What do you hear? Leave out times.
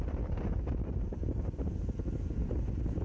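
Heavy wind buffeting the microphone aboard a boat running at speed across open water, a steady low rumble with the rush of water beneath it.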